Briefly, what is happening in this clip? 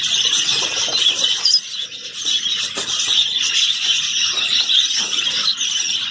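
Many budgerigars chattering and chirping together without pause, a dense high-pitched warble.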